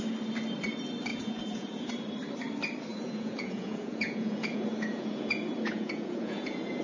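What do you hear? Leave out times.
Cockatiels at a plastic tub of water: many small clicks and taps from beaks and claws on the plastic and water.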